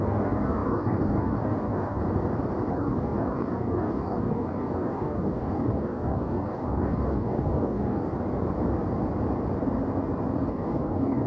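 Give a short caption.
Downtown city ambience: a steady, even low rumble with a faint humming tone running through it and no single event standing out.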